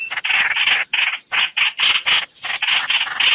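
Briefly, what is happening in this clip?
Red-whiskered bulbuls giving fighting calls: a loud, dense, rapid chatter of harsh notes, with a few louder, shriller bursts.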